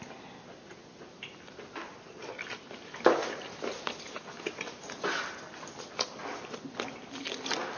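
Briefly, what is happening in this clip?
Close-miked eating sounds: a person chewing a mouthful of grilled beef.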